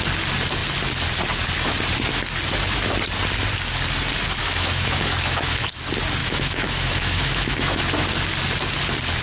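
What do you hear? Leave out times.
Steady rain, with many separate close drops hitting a surface through a dense wash of falling water.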